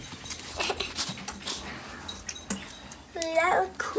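A short whimpering cry with a wavering pitch near the end, among faint scattered clicks and rustles.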